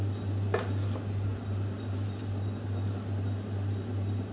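A steady low hum that pulses gently, with one light click about three-quarters of a second in.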